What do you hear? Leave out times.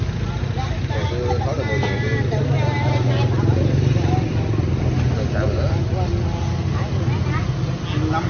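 A motor scooter engine running close by, a steady low hum, over busy street traffic with indistinct voices talking.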